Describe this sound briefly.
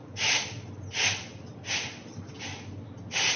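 A broom sweeping the yard floor.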